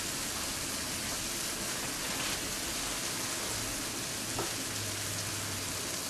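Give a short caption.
Sausage patties sizzling steadily in a frying pan, with a few faint pops of spattering fat.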